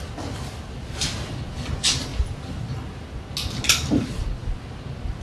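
Room noise over a steady low hum, with a few brief rustles and knocks, the sharpest about one, one and a half and three and a half seconds in.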